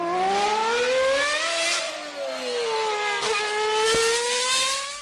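Car engine revving: the pitch climbs for about two seconds, drops back, climbs again in a second rev and fades out near the end.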